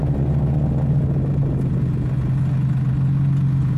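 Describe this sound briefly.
A vehicle engine idling: a steady, unchanging low hum.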